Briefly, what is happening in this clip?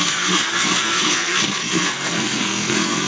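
Small electric grinder cutting into a minivan's sheet-metal floor to lengthen the seat bolt holes, a steady loud grinding with stretches of rough chattering.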